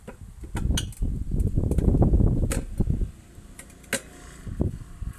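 Steel tyre levers prising a tractor front tyre's bead over its steel rim by hand: a few sharp metal clinks over low scuffing and scraping of rubber and rim.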